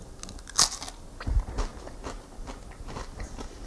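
A bite into a Triscuit wheat cracker topped with cheese spread, then chewing. There is one sharp crunch about a second in, then a few fainter crunches.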